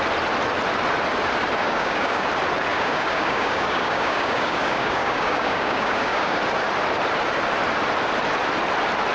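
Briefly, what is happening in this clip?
Sierra Nevada mountain creek flowing: a steady, even rush of water.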